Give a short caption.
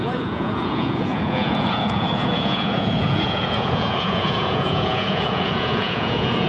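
Beriev Be-200 amphibious jet's two Progress D-436TP turbofan engines in a low display pass, running loud and steady.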